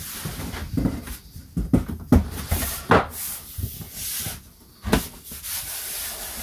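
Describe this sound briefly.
A thin wooden board scraping, rubbing and knocking against timber framing as it is slid and pushed into place by hand, in irregular bursts with occasional sharp knocks.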